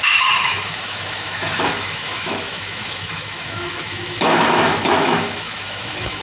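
A spatula stirring cooked bottle gourd curry in a nonstick pan. Stirring strokes come about a third of half a second in and again, louder, around four to four and a half seconds in, over the faint steady sizzle of the pan. The sound cuts out briefly near the end.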